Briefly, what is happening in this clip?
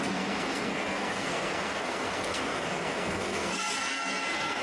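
Hangar background noise: a steady rushing machine noise with faint thin whines.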